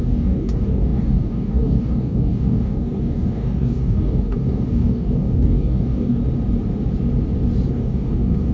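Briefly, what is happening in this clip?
Steady low rumble of an Airbus A321neo's CFM LEAP-1A engines at taxi power, heard from inside the cabin, with a faint steady whine above it.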